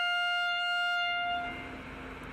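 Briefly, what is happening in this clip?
Indian Railways WAP-7 electric locomotive standing with a steady hum.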